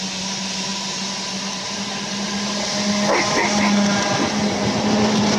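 Belgian electric multiple unit pulling into a station platform and passing close by. Its steady running hum grows louder about two and a half seconds in, with a few short squeals from the wheels and brakes.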